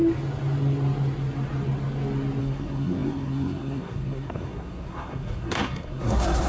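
Toyota Sienna minivan backing slowly out of a garage, its engine giving a steady low hum, with a louder, rougher rumble and a few knocks in the last couple of seconds.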